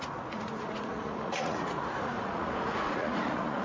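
A microwave oven's door being pulled open, with a single sharp clack of the latch about one and a half seconds in. Steady outdoor background noise with a faint low hum runs beneath it.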